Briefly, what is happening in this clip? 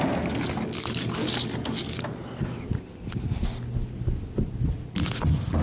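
Handling noise from a phone held close to the microphone: rubbing and scattered clicks.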